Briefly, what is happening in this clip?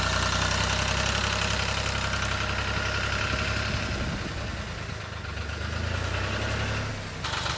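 Ferrari 86RS vineyard tractor's engine running while the tractor is driven slowly, its engine speed dropping and picking up again several times.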